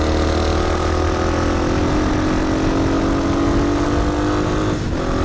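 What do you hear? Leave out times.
Yamaha Serow 225 motorcycle's single-cylinder engine running steadily while riding, mixed with wind and road noise.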